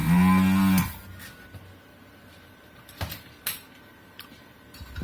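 Vacuum pump of a Pro'sKit SS-331H desoldering gun, triggered once: a loud buzz for about a second as it sucks molten solder from a tactile switch's through-hole joints. A couple of sharp light clicks follow a few seconds later.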